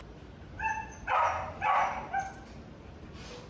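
A dog barking: a few short yips, then two loud barks about half a second apart, and one more short yip.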